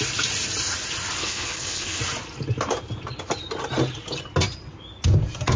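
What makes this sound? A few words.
tap water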